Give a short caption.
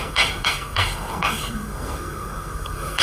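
Chalk tapping against a blackboard while writing.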